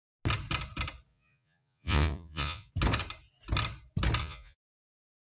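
A series of about eight sharp thumps, each starting suddenly and dying away fast: three in quick succession, then five more spaced about half a second apart.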